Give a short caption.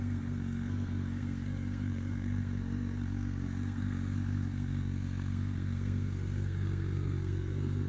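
Suzuki GSX-R sportbike's inline-four engine idling steadily through an aftermarket carbon slip-on exhaust.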